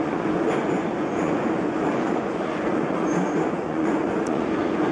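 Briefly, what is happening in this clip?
Soviet-built Em-series metro train (Ema-502/Em-501 cars) running at speed, heard from inside the car: a loud, steady rumbling drone of wheels and running gear.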